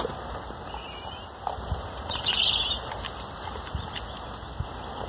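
Dog crunching and gnawing on a raw broccoli stalk, with irregular crisp crunches and clicks. Birds sing in the background.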